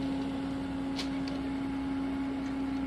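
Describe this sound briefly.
Multirotor camera drone's propellers whining steadily.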